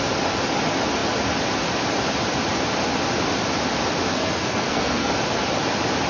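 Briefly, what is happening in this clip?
Small waterfall spilling over a rock ledge into a pool: a steady, unbroken rush of falling water.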